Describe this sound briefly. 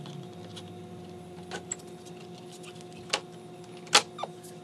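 A door-bottom seal being worked onto the bottom edge of an exterior door by hand: scattered plastic clicks and knocks as it is pushed along.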